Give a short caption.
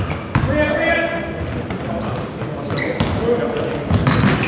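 Basketball game noise on a hardwood gym floor: a ball bouncing, short high sneaker squeaks and players shouting to each other.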